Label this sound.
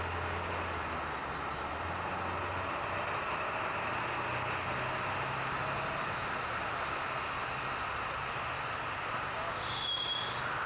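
engine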